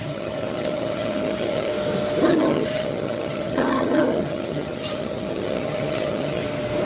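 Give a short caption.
Vacuum cleaner running with a steady hum, while a Pomeranian barks at it several times.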